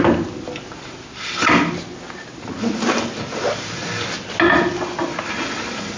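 Ford Super Duty front axle shaft being slid back through the steering knuckle into the axle housing: metal scraping and a few clunks as the steel shaft goes in, the loudest about one and a half and four and a half seconds in.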